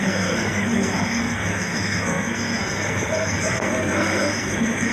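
Crickets chirping steadily in the background: a fast pulsing trill over a slower, evenly repeating chirp. Faint handling of paper leaflets, with one sharp click about four seconds in.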